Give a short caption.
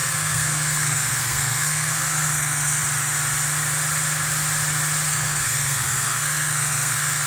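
Holden 202 inline-six engine running on a Rotec throttle-body injection unit, its throttle blipped by hand: a rapid run of quick revs from idle, a short pause, a few more blips.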